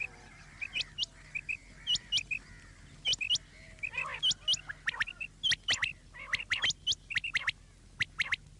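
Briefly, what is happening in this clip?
Recorded gamebird calls used as a hunting lure.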